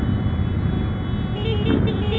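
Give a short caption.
Motorcycle engines running in a large, slow-moving pack of bikes.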